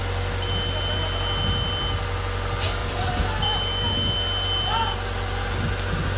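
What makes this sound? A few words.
crane alarm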